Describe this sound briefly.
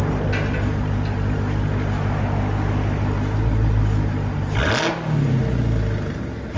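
Supercharged 6.2-litre HEMI V8 of a 2023 Dodge Charger SRT Hellcat Redeye Jailbreak.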